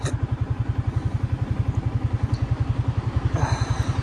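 Yamaha Y16ZR's single-cylinder four-stroke engine idling at a standstill, a steady, rapid, even chugging of low pulses.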